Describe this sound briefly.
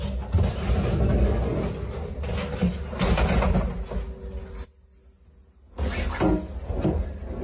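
A passenger coach's interior door being pushed open and closed, with repeated clicks and knocks from the latch, handle and door frame.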